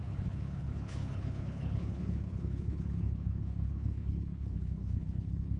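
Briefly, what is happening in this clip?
A 1997 Honda Civic's four-cylinder engine idling steadily.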